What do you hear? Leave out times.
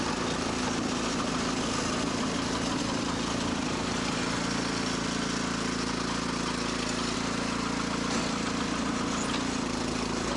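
Sears Suburban SS12 garden tractor engine running steadily, holding an even speed.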